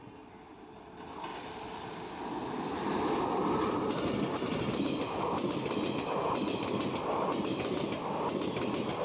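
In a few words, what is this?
passing train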